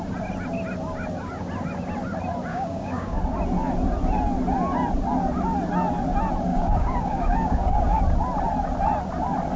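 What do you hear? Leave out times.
Dense chorus of a large flock of tundra swans and other waterfowl calling continuously, many overlapping calls at once.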